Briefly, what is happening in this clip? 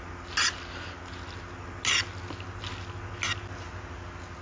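Hands mixing a wet noodle salad on a plate: a few scattered sharp clicks and squelchy crackles.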